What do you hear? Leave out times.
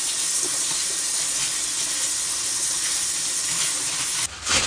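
Kitchen tap running into a stainless-steel sink while a batch of young napa cabbage (eolgari) is rinsed.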